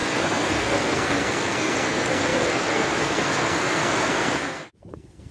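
Steady, loud rush of rain falling on a metal roof overhead. It cuts off suddenly about four and a half seconds in, giving way to fainter gusts of wind on the microphone.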